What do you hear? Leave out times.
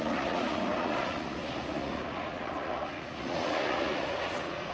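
Boeing 737-200 Advanced's Pratt & Whitney JT8D turbofan engines spooling up: a whine rises in pitch.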